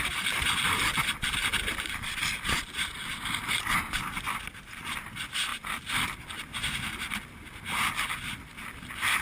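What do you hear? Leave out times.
Water rushing and splashing along the wooden hull of a GP14 sailing dinghy under way in chop, with uneven loudness and several sharp knocks from the boat and its gear.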